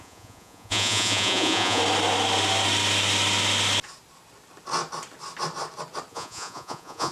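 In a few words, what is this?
table saw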